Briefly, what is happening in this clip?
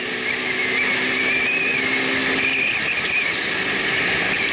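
Motorcycle riding at steady speed: constant wind and road rush over the mic, with the engine note underneath slowly rising.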